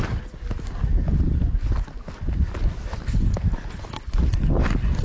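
Footsteps crunching on rock and gravel, with wind rumbling on the microphone and knocks from the handheld camera. The sound cuts off suddenly near the end.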